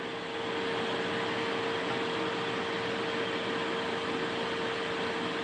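Steady whir of a running fan, with a constant mid-pitched hum.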